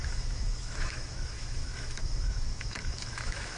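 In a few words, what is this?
wind noise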